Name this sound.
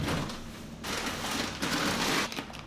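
food packaging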